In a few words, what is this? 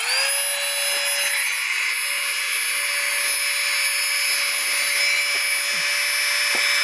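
air pump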